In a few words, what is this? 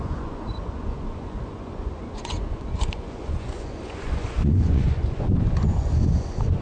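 wind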